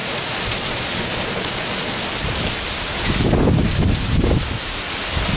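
Heavy rain pouring down in a thunderstorm downpour, a steady hiss. About three seconds in, wind gusts buffet the microphone in two loud, choppy low surges.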